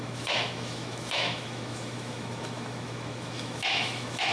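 Kitchen knife slicing a zucchini into rounds on a plastic cutting board: four crisp chops, two in the first second and a half and two near the end, each a sharp knock of the blade on the board with a short crunch.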